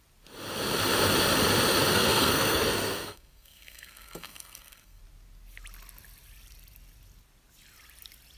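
A loud steady rush of hiss for nearly three seconds, then the fine fizzing and crackling of gas bubbles in an electrolytic de-rusting bath, heard in three short stretches.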